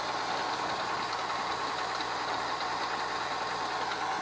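Farm machinery engine running steadily, with an even mechanical drone and light ticking.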